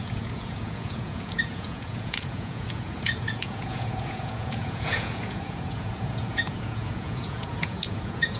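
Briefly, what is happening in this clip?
Wet mud squelching and slapping under a bare hand as it smooths the walls of a mud-lined pit, heard as many short, irregular wet clicks and smacks. A faint, steady high-pitched tone runs underneath.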